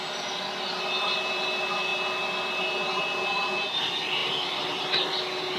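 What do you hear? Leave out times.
Vacuum cleaner running steadily with a constant motor whine, its brush nozzle sucking dust and debris out of a gas furnace's burner compartment. The bristles rub and scrape over the metal now and then.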